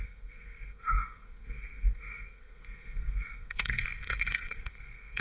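Snow rider descending through deep powder among trees, with wind rumbling on the helmet camera's microphone and a scratchy swish repeating about twice a second. About three and a half seconds in and again near the end come sharp crunching impacts as the rider drops into the snow and plows through it.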